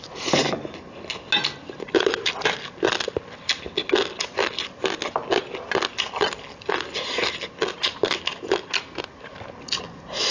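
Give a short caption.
Close-miked chewing and mouth sounds of a person eating monkfish offal and rice, with many short, sharp clicks and smacks and a few longer soft rushes of breath-like noise.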